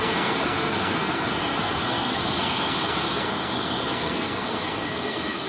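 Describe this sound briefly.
Turbofan engines of a Boeing 737 running at taxi power: a steady jet rush with a thin high whine held throughout.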